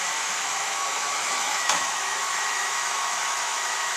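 Cordless Swivel Sweeper running as it is pushed over a hardwood floor: a steady whir from its battery motor and spinning brushes, with a thin steady whine. One sharp knock sounds about two seconds in.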